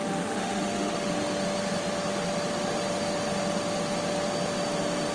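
Steady whirring drone of running rolling-mill machinery, with a few constant humming tones over an even noise and no pauses.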